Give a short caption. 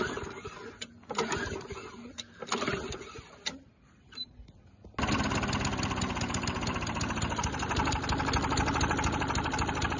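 Tecumseh lawn mower engine being started.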